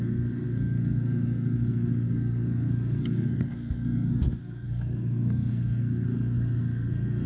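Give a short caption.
A steady, low engine hum with several overtones, holding one pitch throughout.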